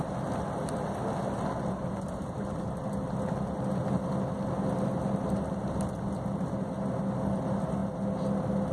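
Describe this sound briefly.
Steady engine drone and road noise of a moving road vehicle, heard from inside the cabin.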